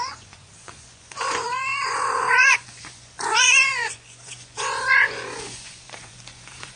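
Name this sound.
kitten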